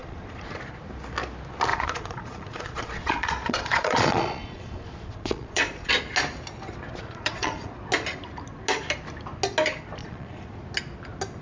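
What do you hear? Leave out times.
A metal spoon clinking and scraping against a metal bowl in a run of light, irregular clinks.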